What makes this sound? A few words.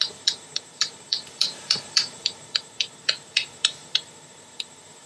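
clicks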